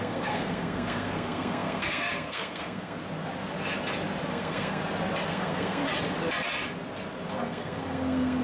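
Steady rush of a forge fire under its air blast, with irregular metallic clinks and scrapes as the stainless steel bar and fire tools are shifted in the fire.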